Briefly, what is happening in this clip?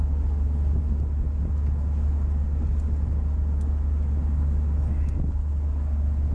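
BMW M3 driving, heard from inside the cabin: a steady low engine and road drone.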